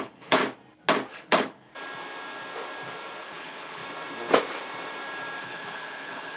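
Four sharp metallic taps about two a second, stopping about two seconds in. A small handheld electric blower-type tool then switches on and runs steadily with a thin whine, and one more metallic knock comes partway through.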